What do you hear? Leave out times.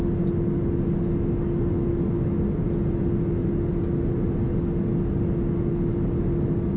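Steady cabin noise inside a Boeing 787-9 Dreamliner: a continuous rush of engine and airflow with a constant hum, unchanging in level.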